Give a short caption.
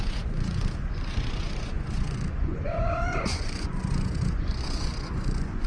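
Cat purring while being stroked.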